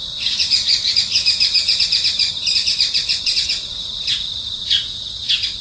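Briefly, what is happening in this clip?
Outdoor ambience of a steady high insect drone.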